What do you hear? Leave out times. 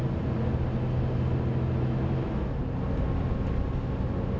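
Volvo B7TL double-decker bus's six-cylinder diesel engine and drivetrain heard from the upper deck while on the move.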